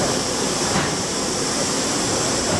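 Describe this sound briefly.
Steady train noise from an ED4M electric multiple unit standing at a station platform: a continuous rumble with a hiss over it, unchanging throughout.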